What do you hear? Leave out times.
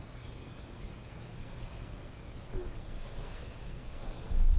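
Steady high-pitched insect chorus of crickets trilling.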